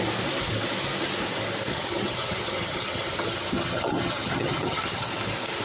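Sliced onions sizzling in hot oil in an earthenware clay pot as they are sautéed toward brown, with a few light scrapes of stirring near the start and again about two-thirds through.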